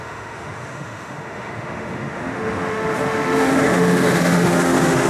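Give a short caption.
Road traffic on a busy street: a steady wash of tyre and engine noise as vehicles pass.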